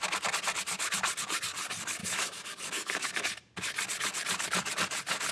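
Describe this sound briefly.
Hand sanding a hardwood block with a sheet of sandpaper: rapid back-and-forth rubbing strokes.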